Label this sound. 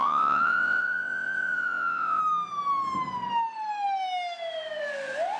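siren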